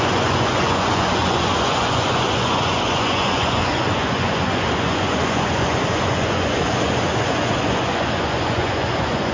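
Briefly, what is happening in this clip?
Waterfall.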